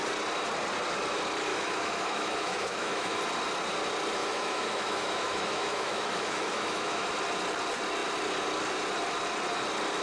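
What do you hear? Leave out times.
Small engine of a riding crop sprayer running steadily and loud close by, with a steady high whine over it.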